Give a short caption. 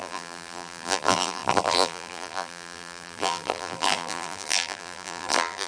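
Fingers handling a small cardboard box: irregular sharp scratches and taps as a fingernail picks at its edges.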